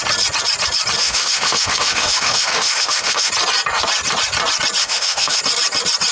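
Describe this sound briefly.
A whetstone rubbed rapidly back and forth over the broad steel blade of an oil-palm harvesting chisel (dodos), a gritty rasping of stone on steel as the edge is sharpened.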